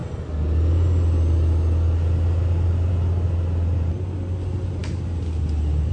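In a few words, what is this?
bulldozer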